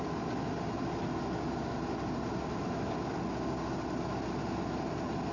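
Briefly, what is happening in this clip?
JCB backhoe loader's diesel engine running steadily while the backhoe arm digs into the earth bank.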